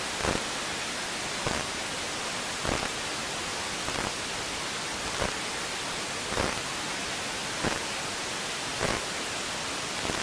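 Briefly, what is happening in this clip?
Loud, steady static hiss from a wireless onboard-camera link.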